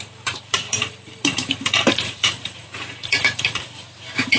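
Stainless steel plates and bowls clinking and scraping, a string of irregular light knocks, as food is served and eaten from them.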